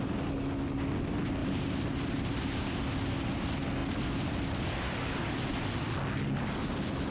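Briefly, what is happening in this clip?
Benelli TNT 25's single-cylinder engine running at a steady cruise.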